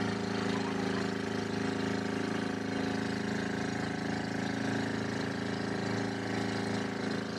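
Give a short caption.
Outrigger fishing boat's engine running steadily at an even speed, a constant drone with no change in pitch.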